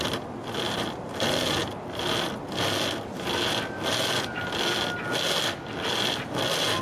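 A chainsaw chain with wooden stick handles, used as a two-handled pull saw, sawing through a sapling's trunk: the chain's cutters rasp through the wood in a steady back-and-forth rhythm of about two strokes a second.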